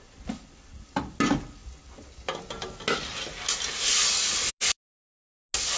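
Corn kernels toasting in a hot pot, popping and crackling with sharp separate pops. About three and a half seconds in, as the lid comes off, a steady loud sizzle of frying takes over. The sound cuts out for about a second before the sizzle resumes.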